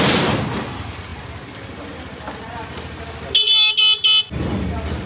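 A motor scooter's horn honking three short times, about two-thirds of the way in. It opens with a loud rush of noise that fades over about a second.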